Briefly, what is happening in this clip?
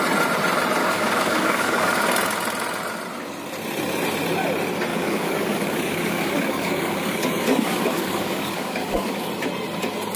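HMT tractor's diesel engine running steadily.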